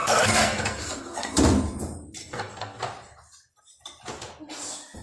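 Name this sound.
dishwashing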